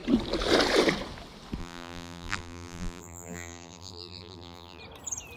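Rustling and handling noise as a landing net holding a small pike is moved through bankside vegetation, with a sharp click partway through. In the second half, faint birds chirp in short falling notes several times.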